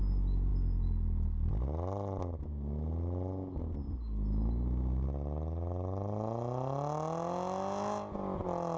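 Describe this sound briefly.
Alfa Romeo Brera S 2.2's four-cylinder engine heard right at its tailpipes through a stainless steel cat-back exhaust with the centre silencer removed, while driving.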